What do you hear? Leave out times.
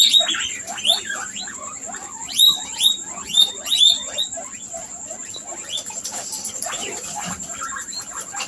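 Guinea pigs squeaking: short, high, falling squeaks in quick bursts of several.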